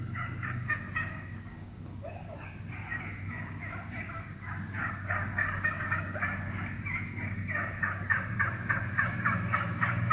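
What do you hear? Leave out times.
A flock of wild turkeys calling as they feed, several birds at once.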